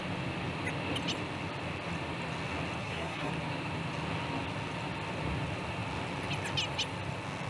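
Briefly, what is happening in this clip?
Steady road and engine noise of a car driving at highway speed, heard from inside the cabin, with a few light clicks scattered through it.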